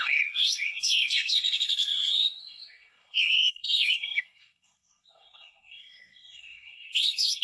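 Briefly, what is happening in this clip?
Oriental magpie-robin (kacer) singing in about five loud bursts of rapid whistled phrases and trills.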